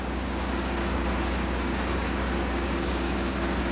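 Tractor engine running steadily at low idle while it drives a homemade grain mill: a steady low drone with the mill's mechanical whir over it.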